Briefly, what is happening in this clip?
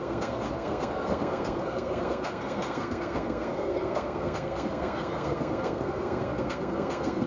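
Px29-1704 narrow-gauge steam locomotive blowing its steam whistle.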